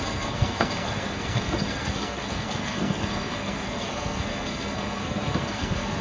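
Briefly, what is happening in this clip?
Steady machinery noise with a constant low hum, with a few light knocks scattered through it.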